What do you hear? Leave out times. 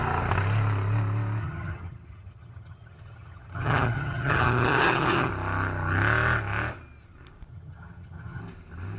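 Off-road race trucks passing at speed one after another, each engine revving hard, swelling loud as it goes by and fading, several times over. Stones and gravel clatter as the tyres throw them up.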